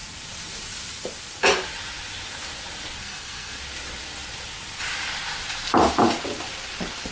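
Chopped shallots frying in butter in a stainless-steel frying pan, a steady sizzle. About four and a half seconds in, duck livers go into the pan and the sizzle grows louder. A sharp knock sounds about one and a half seconds in, and a louder one about five and a half seconds in.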